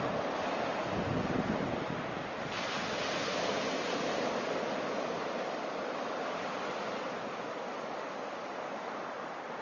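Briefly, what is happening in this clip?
Small waves breaking on a flat sandy beach and washing up the sand as foamy surf.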